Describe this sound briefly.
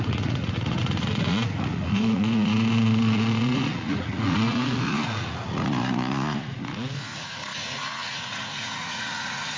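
Enduro motorcycle engine revving hard.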